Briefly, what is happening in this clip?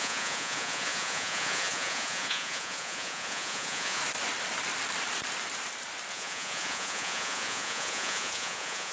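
Heavy rain mixed with hail pelting paved ground, a dense steady hiss.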